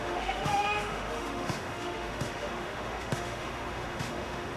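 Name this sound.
football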